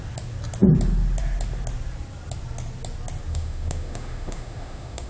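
Stylus tapping and clicking against a tablet screen while handwriting, light irregular clicks a few times a second.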